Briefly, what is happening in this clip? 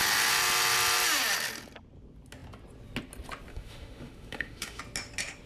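Electric mixer grinder grinding whole dry spices in its jar.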